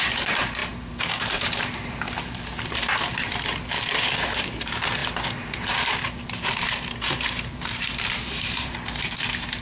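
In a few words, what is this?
plastic bag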